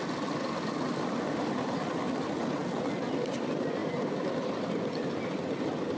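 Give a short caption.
Gauge one model train running past close by.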